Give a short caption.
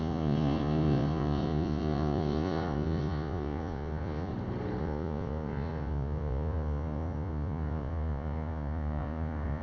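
An aircraft passing over.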